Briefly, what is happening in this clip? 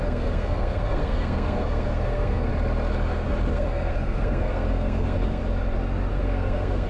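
Motorcycle running along the road.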